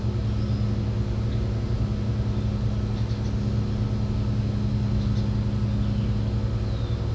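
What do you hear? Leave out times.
A steady low mechanical hum throughout, with faint short bird chirps above it.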